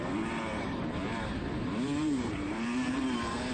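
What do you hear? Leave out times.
Yamaha YZ250 two-stroke dirt bike engine being ridden hard.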